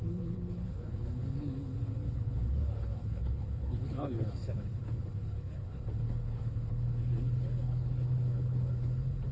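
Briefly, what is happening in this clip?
Citroën Traction Avant 15 Six's straight-six engine idling with a steady low hum, with people talking over it.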